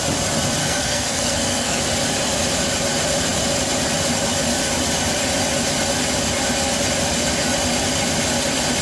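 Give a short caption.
Sawmill band-saw headrig running with a steady, even mechanical drone.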